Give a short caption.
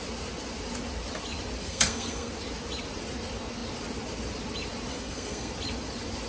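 Honey bees buzzing around an open hive during a frame inspection, a steady hum.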